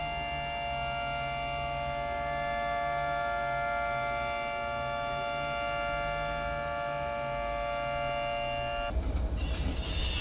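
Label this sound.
train horn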